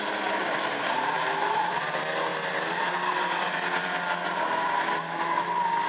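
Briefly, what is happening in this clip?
Several banger-racing cars' engines revving up and down as they race around the track, with tyres squealing and skidding at times.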